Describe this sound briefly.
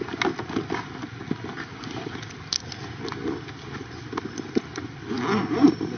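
Long-tailed macaques shifting on dry ground, making scattered soft clicks and rustles.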